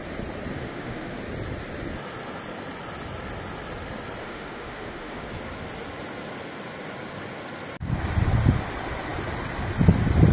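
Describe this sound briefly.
River water rushing over rock cascades: a steady, even hiss of flowing water.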